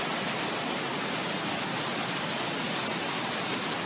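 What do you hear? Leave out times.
Storm-swollen brook rushing past in a steady hiss of running water.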